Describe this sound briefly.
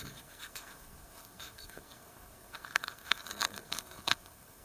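Handling noise right at the microphone.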